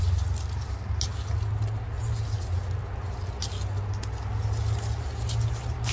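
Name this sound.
clicks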